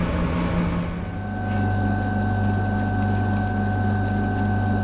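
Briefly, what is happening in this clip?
An air conditioner running with a steady hum.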